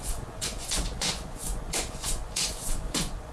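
Nunchaku swung through a neck pass and caught: about a dozen quick, irregular sharp slaps and swishes as the sticks and rope whip round and hit the hands.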